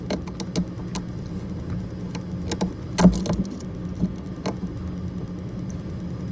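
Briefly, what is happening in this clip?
Light clicks and ticks from a plastic alignment tool working a small trimmer potentiometer on a QCX-mini transceiver board during the receiver's low-phase alignment.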